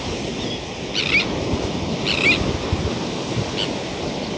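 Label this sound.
bird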